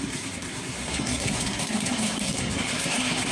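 Juki sewing machine stitching through layered fabric blocks: the motor running with a fast, even needle clatter, a little louder from about half a second in.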